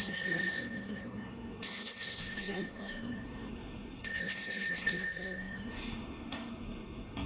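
Altar bells rung three times, each ring a bright jangle of high tones that fades over about a second and a half. They mark the elevation of the chalice at the consecration.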